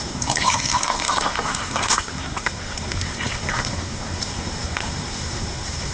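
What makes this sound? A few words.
pouring liquid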